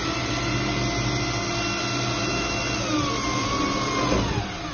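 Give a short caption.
Corded electric drill driving a self-drilling screw through a metal roofing sheet.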